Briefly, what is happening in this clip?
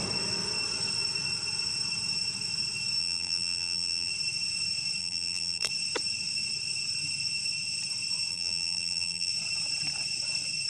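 Insects droning: a steady high-pitched whine that does not break.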